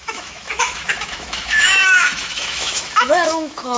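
Voice sounds without words: a loud, high cry that rises and falls about two seconds in, then shorter, lower vocal sounds near the end, with rustling and light knocks of movement before them.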